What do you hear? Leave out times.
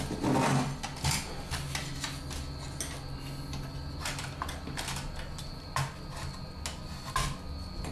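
Small plastic and metal parts of a DVD player's disc tray mechanism being handled and fitted: scattered light clicks and taps.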